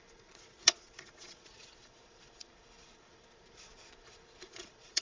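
A sharp plastic click about half a second in as a Bosch MG1 ECU harness connector's locking tab is released, then faint rustles and small clicks of hands working the plastic connectors, with another small click near the end.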